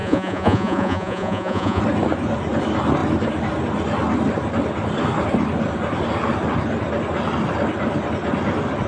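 Hand milking: thin squirts of milk from the teats streaming into a steel mug of frothy milk set inside a steel bucket, a steady run of frothy squirts.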